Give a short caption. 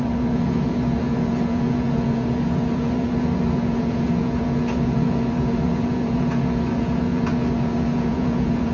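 Steady machine hum with a constant low tone, unchanging throughout, with a couple of faint soft ticks.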